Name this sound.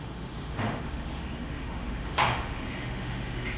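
Indian roller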